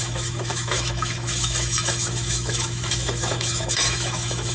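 Metal spoon stirring melted margarine and garlic in a metal pan, with light repeated scraping and clinking against the pan and one sharper clink about three and a half seconds in.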